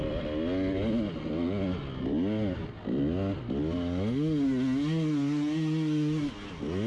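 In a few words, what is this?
dirt bike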